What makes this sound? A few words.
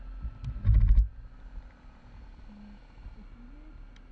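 moped engine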